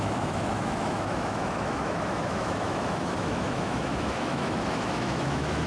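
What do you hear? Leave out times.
Ocean surf breaking and washing up the beach, a steady rush of noise.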